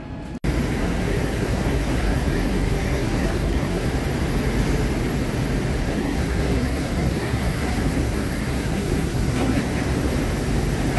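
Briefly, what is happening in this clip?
Jet airliner's engine and airflow noise heard from inside the cabin as the aircraft moves on the ground, a steady loud rumbling roar with a thin high whine over it.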